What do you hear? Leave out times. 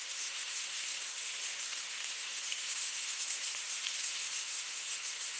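Sirloin steak and vegetables frying in a Trangia 27 pan over a spirit burner with the simmer ring on: a steady gentle sizzle that slowly grows louder.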